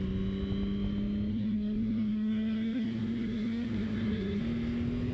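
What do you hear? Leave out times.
Triumph Sprint ST 1050's three-cylinder engine running under way at steady revs.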